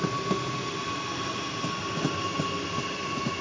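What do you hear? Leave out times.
Adelaide Metro 4000-class electric train passing close by, growing louder as it approaches.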